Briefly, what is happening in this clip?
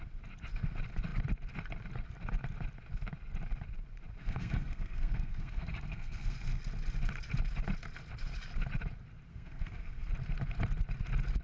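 Mountain bike riding fast down a rocky gravel trail: a continuous rumble of tyres and wind on the microphone, with scattered rattles and knocks from the bike over the stones.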